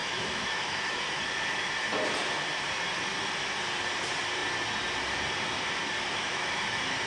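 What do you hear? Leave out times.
Small electric pump running steadily, a constant whine over a hiss, drawing whey off the curd in a cheese vat.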